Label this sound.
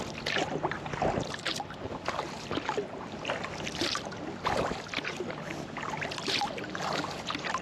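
kayak paddle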